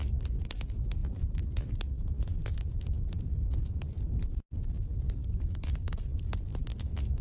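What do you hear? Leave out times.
Wood fire crackling in a fireplace.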